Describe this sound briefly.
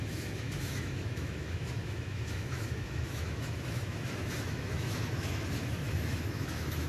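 Freight train of open-top gondola wagons rolling past close by: a steady, loud rumble of steel wheels on the rails.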